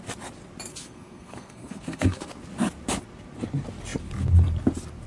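Leather lace being pulled through the lacing holes at the heel of a Zett infielder's baseball glove with a lacing needle: a series of short, irregular scrapes and squeaks of leather drawn over leather. About two-thirds of the way through comes a soft low thump as the glove is handled.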